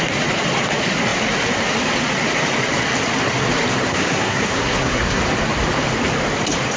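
Steady rushing noise of flowing river water, with a single sharp knock near the end.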